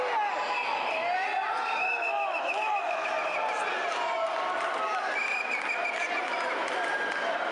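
Many voices of a crowd of karate coaches and spectators shouting and calling over one another, some calls drawn out. A few sharp knocks are scattered through it.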